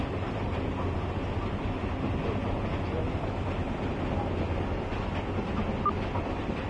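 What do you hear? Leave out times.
Screw-type oil expeller running steadily under load, pressing mustard seed: a continuous low hum with a dense mechanical rumble.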